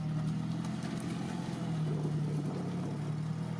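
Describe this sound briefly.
A UAZ off-roader's engine running under load as it crawls through mud, the revs rising and falling.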